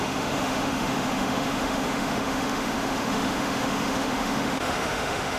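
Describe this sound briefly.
Portable band sawmill's engine running steadily.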